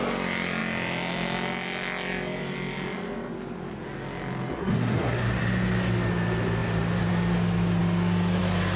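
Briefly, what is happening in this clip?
Sport motorcycle engines revving through corners one bike after another, the engine note rising on acceleration and falling as each bike passes. The sound cuts abruptly between bikes several times.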